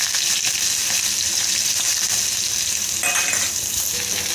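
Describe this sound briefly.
Green chillies, curry leaves and ginger-garlic paste sizzling in hot oil in a steel kadhai, a tempering for kadhi. A steady hiss.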